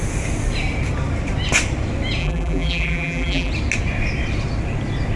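Steady low road and engine rumble of a car cruising on a motorway, heard from inside the cabin. Short high chirps come and go over it, with two sharp clicks about one and a half and three and a half seconds in.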